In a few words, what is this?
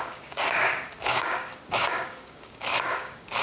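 knife chopping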